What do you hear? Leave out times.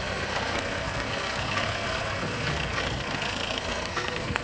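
Tractor diesel engine running steadily at low revs while the tractor creeps forward towing a feed mixer wagon.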